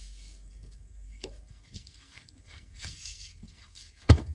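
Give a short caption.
A cloth rubbing and slapping on the painted bodywork and glass of a JCB 3DX backhoe loader.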